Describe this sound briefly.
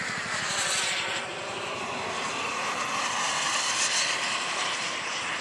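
Radio-controlled model jet flying repeated passes.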